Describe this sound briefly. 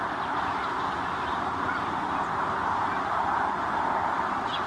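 Steady outdoor background hiss and rumble.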